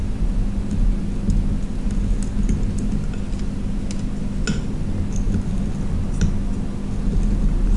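Scattered light clicks and ticks from hand-soldering a small circuit board, the iron tip and solder touching the pads and leads, over a steady low hum.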